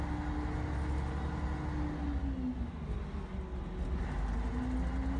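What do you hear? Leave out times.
City bus driving, heard from inside at the front.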